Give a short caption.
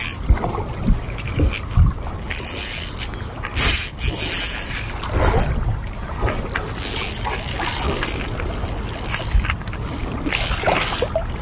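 Water sloshing and splashing with wind on the microphone, broken by many irregular clicks and knocks from handling the fishing gear while a hooked fish is played.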